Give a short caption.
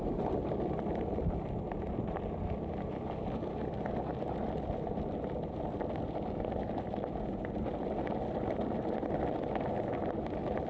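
Steady wind and road noise from riding a bicycle.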